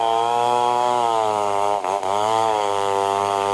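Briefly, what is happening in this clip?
Stihl 070 chainsaw's big single-cylinder two-stroke engine running at high revs, loud and steady.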